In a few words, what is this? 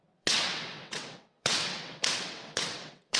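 whip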